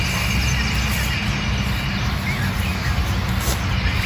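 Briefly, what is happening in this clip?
Outdoor ambience: a steady low rumble of wind on the microphone, with a few faint, scattered bird chirps.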